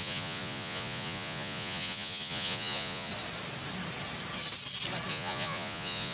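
Jungle ambience with short, high-pitched hissing bursts, the loudest about one and a half and four and a half seconds in, and a few faint high bird chirps between them.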